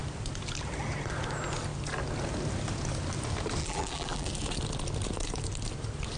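Scattered small clicks and light taps of a fishing pole and tackle being handled, over a low steady outdoor background. A louder rushing noise builds near the end.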